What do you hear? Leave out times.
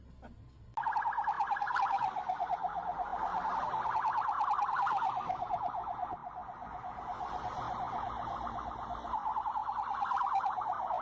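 Police car siren sounding continuously with a fast warble and slowly sweeping pitch.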